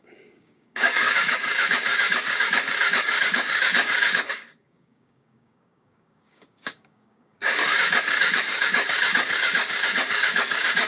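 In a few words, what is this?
motorcycle starter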